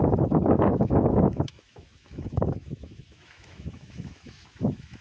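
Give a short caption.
Wind buffeting the phone's microphone in gusts.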